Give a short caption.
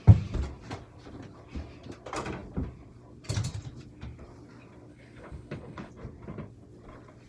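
Thumps and knocks of a small rubber ball being shot at an over-the-door mini basketball hoop, hitting the backboard and door and bouncing on the floor.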